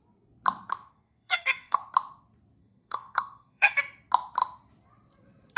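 Indian ringneck parakeet giving a series of short, sharp calls, many in quick pairs, about a dozen in all.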